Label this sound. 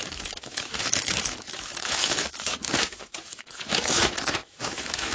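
plastic bag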